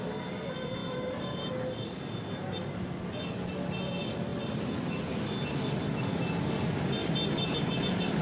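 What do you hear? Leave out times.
Many small motorcycles passing close by in a continuous stream, engines running and revving.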